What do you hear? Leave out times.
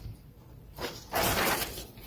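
Loose sheets of printer paper rustling as a stack of printed pages is picked up and leafed through: a few separate rustles.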